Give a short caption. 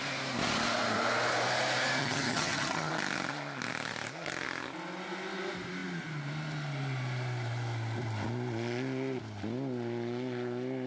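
Rally car engines at full stage pace over several short roadside clips, the note climbing under acceleration and dropping at each gear change or lift.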